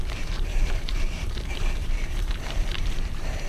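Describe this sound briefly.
Mountain bike rolling along a gravel forest track.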